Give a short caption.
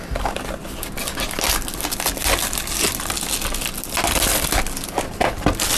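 Packaging of a 2017 Bowman Chrome baseball card hobby box being torn open and crinkled: scattered sharp rips amid a steady soft rustle of wrappers.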